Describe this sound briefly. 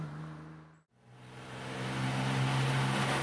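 Classic sports car engines driving by one after another, each growing louder as the car approaches and passes. The sound cuts off abruptly between cars.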